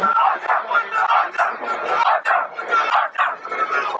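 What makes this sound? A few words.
crowd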